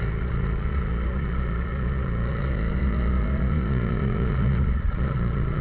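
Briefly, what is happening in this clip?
Motorcycle engine running while riding.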